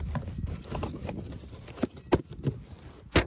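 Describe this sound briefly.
Plastic wrapping crinkling and cardboard toy boxes being handled.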